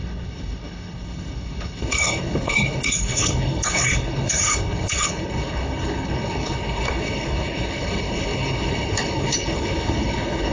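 Cutlery clinking against a dish: a quick run of about eight sharp, ringing clinks, then three more spaced out later.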